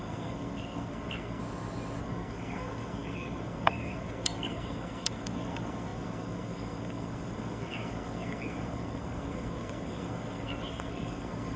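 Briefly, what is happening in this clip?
Steady high-pitched, finely pulsing insect trill of the kind crickets make.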